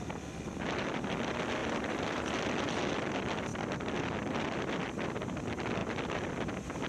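Wind buffeting the microphone of a motorcycle-mounted camera, crackling over the low running note of the motorcycle's engine while riding. The buffeting jumps louder about half a second in and stays that way.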